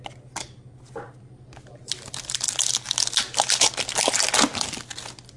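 A foil trading-card pack being torn open and its wrapper crinkled. The crackling starts about two seconds in and lasts about three seconds, after a few faint ticks of cards being handled.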